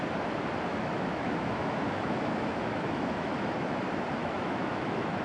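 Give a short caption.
Ocean surf breaking on a beach: a steady, unbroken roar of waves.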